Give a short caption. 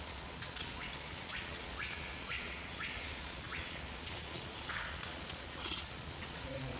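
Steady, high-pitched chorus of forest insects, a continuous two-tone buzz.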